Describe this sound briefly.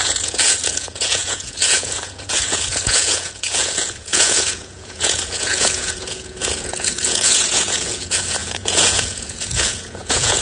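Footsteps crunching and crackling through dry fallen leaf litter at a steady walking pace.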